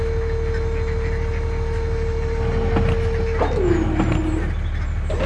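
Small electric drive motor of a mud-loaded model dump truck whining steadily over a low rumble. About three seconds in, the whine drops in pitch amid a few clicks, as if the motor is bogging under load, and near the end it climbs back to a higher steady pitch.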